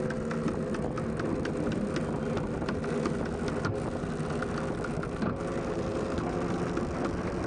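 An engine running at a steady speed: a low hum that holds an even pitch, with faint scattered ticks over it.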